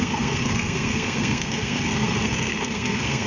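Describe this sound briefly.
Electric food processor running, its blade grinding chunks of wild boar shank and lotus root into mince.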